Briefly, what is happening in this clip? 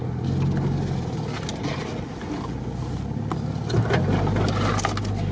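Jeep SUV heard from inside the cabin, driving slowly over a rough grassy track, its engine a steady low drone.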